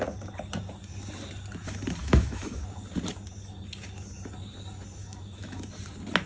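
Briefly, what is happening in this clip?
Scattered light taps and clicks of objects being handled, over a steady low hum.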